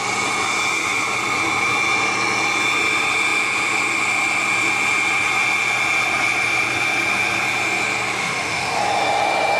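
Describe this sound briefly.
Oster 14-speed countertop blender motor running steadily while blending a thick fruit smoothie.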